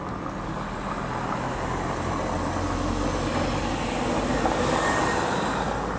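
A motor vehicle passing: a low engine rumble and road noise that grow louder, peak about four and a half seconds in, then fade.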